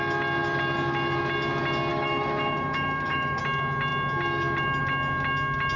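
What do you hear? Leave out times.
BNSF ES44AC diesel locomotive sounding its multi-chime air horn in a series of blasts, mostly long with a short one among them. The diesel engine drone grows louder as it approaches, and the last blasts drop in pitch as it passes.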